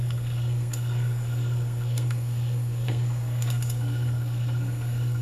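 Steady low hum of a Compaq Deskpro desktop PC running, with a few faint mouse clicks spread through it.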